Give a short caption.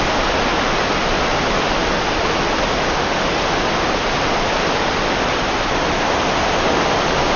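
Steady rush of a fast-flowing river running white over rapids.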